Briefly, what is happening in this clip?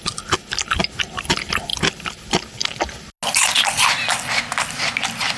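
A toddler biting and chewing a pie, with many irregular crisp crunching clicks.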